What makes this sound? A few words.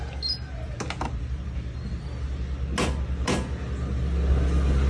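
washing machine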